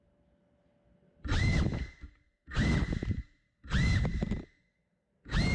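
GEPRC Cinelog 35 cinewhoop's brushless motors spinning up in four short bursts about a second apart, each a brief whine that rises and then drops off. The drone is throttled in quick blips while sitting crashed. The bursts start after a couple of seconds of near silence with a faint hum.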